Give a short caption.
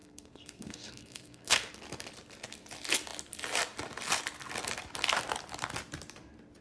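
Upper Deck Series 2 hockey card pack wrapper being torn open and crinkled by hand, a long run of irregular crackles and rustles.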